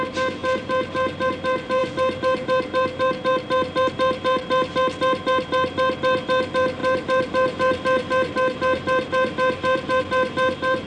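A 1960s school computer's fault alarm: a steady mid-pitched tone beeping evenly about four times a second, signalling a line failure in the machine.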